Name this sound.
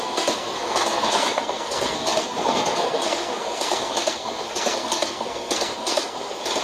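train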